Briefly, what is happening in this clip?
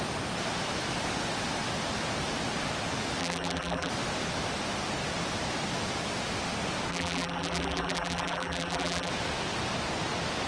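Rushing water of a rocky mountain stream, a steady, unbroken noise.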